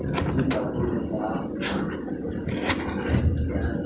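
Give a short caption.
Newborn kittens suckling at their mother cat: faint, scattered wet clicks and smacks.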